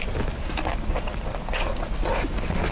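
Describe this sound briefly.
Close-miked eating.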